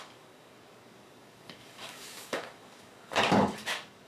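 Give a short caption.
A few soft knocks and handling clatters over quiet room tone.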